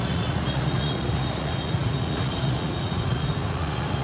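Steady street traffic: many motorbike engines running as they pass on a busy road.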